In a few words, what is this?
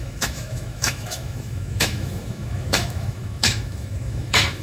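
hoe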